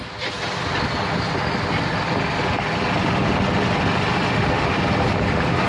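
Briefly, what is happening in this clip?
Open golf cart riding along a road: steady wind and road noise with motor-vehicle engine sound.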